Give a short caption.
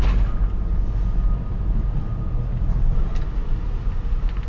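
Vehicle towing a small utility trailer, heard from inside the cabin as it rolls slowly: a steady low engine and road rumble.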